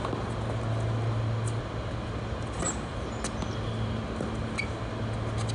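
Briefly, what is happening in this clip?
Tennis ball struck by rackets and bouncing on a hard court during rallies.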